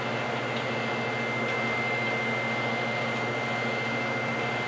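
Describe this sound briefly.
Steady hum of running lab equipment and ventilation, with a constant high-pitched whine over a low electrical hum.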